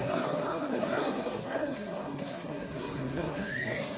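Several people calling and talking across an open football pitch, voices overlapping, with a long drawn-out shout that rises and falls near the end.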